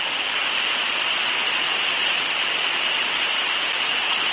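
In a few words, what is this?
river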